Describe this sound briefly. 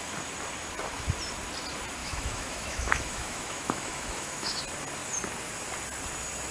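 Outdoor ambience: a steady high-pitched insect drone, with a few short high chirps and scattered light taps.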